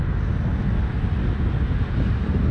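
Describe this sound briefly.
Wind buffeting the microphone of a camera moving at road-cycling speed: a loud, steady rumbling rush with no break.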